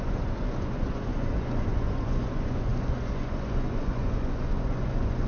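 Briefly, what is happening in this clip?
Snowy city street ambience: a steady low rumble of traffic, with wind buffeting the microphone.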